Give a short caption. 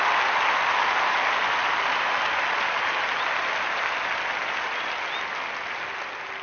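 Audience applause.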